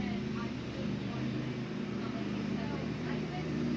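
Lawn mower engine running steadily, a low even drone.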